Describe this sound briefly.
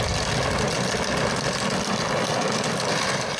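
Child's electric ride-on ATV driving along a paved path.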